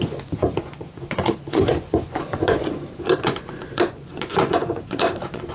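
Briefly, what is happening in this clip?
Irregular clicks, taps and light rattles of metal mounting bolts against the plastic ceiling assembly of an RV rooftop air conditioner as the bolts are fed up through the ceiling and turned while feeling for the holes in the rooftop unit.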